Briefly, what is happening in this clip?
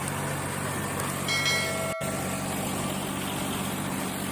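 Swaraj 855 FE tractor's three-cylinder diesel engine running steadily as the tractor drives through deep water.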